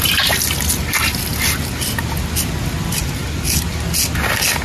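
Water dripping and splashing off a freshly washed wooden chopping block in scattered short splashes.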